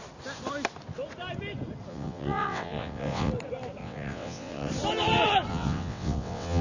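Football players shouting and calling to each other across an open pitch, with one loud shout a little past the middle. A few sharp thuds of the ball being kicked cut through the voices.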